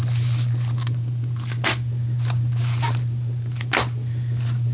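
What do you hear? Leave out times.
Spiral notebooks and paper being handled.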